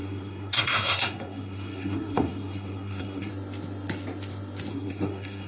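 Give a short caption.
Metal fork clinking and scraping against a glass bowl as it mashes crumbly cheese.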